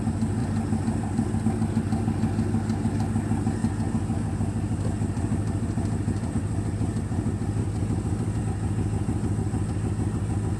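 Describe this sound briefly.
Customized 1951 Ford Custom convertible's engine cold-starting: a few faint clicks.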